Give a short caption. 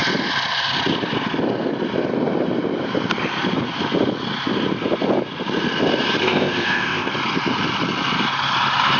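Zetor 9641 tractor's diesel engine running steadily under load while its Vicon mower cuts hay.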